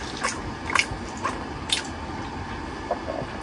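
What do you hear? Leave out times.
Someone eating chili con carne from a camp bowl: a spoon clicking and scraping against the bowl in scattered short, sharp clicks, with faint chewing.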